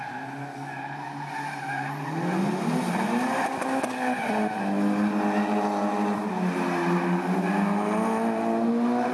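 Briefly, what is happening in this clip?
Mitsubishi Lancer Evolution's turbocharged four-cylinder engine revving hard as the car slides around a wet parking lot.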